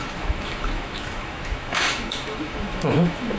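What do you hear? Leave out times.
Close-up eating sounds: a man chewing rice and food eaten by hand.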